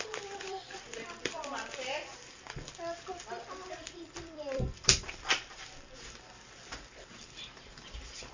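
A parcel being handled and opened: scattered small clicks and rustles, with one sharp knock about five seconds in, the loudest sound. A soft murmured voice runs under the first half.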